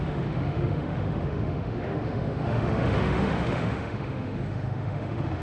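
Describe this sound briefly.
Busy street traffic: a steady hum of engines with vehicle horns sounding several times.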